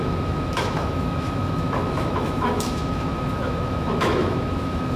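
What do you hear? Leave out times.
Irregular knocks and clunks as a table tennis robot and its ball-catch net are handled.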